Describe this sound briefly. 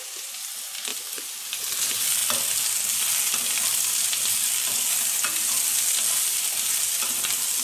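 Chopped vegetables and onion sizzling in hot ghee in a nonstick kadai while a wooden spoon stirs them.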